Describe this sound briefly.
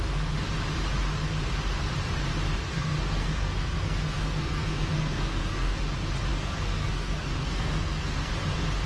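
Cabin noise on the flight deck of an Airbus A319 taxiing: a steady low rumble from the engines at taxi idle, with a faint hum over it.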